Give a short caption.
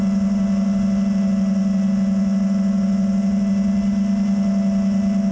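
FPV drone's electric motors whining at a steady, unchanging pitch, heard through its onboard camera, with rough wind noise over the microphone.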